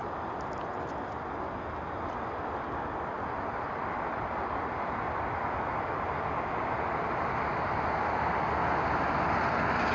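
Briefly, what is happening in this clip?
Jet airliner's engines.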